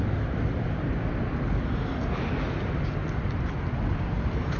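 Steady low rumble of distant road traffic on a city street.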